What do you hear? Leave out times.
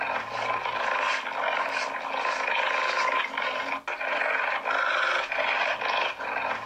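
Cheetah vocalizing.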